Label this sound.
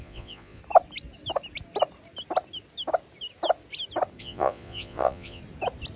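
chicken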